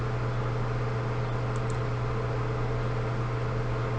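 Steady low electrical hum of the room and recording setup, with two quick computer-mouse clicks a little before the middle, as a checkbox on a web form is ticked.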